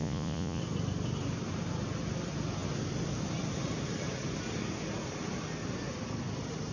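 Steady, even background noise with no distinct sound standing out.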